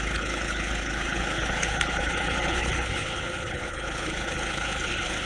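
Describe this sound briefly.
Go-kart engine heard from on board the kart while lapping, over a steady rushing noise.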